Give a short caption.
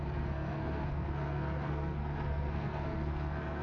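Outboard motor of a launch running at a steady cruising pace alongside racing rowing eights, a constant low drone mixed with water and wind noise.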